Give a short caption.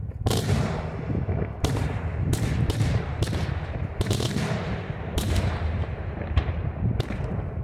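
Daytime aerial fireworks display: a rapid, nearly continuous barrage of shell bangs and reports over a steady low rumble.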